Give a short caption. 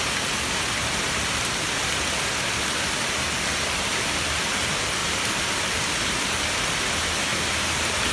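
Steady rain falling through leafy trees, mixed with a running brook, making an even hiss.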